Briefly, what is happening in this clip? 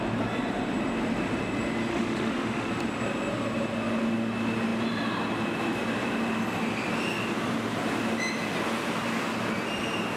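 An R160 New York City Subway train pulls into the station and rolls along the platform: a loud, steady rumble of wheels and running gear, with a thin high squeal over it.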